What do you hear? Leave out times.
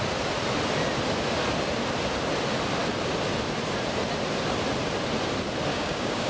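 Victoria Falls pouring into its gorge: a steady, dense rush of falling water and spray.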